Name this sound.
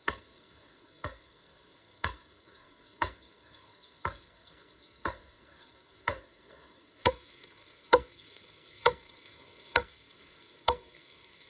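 axe chopping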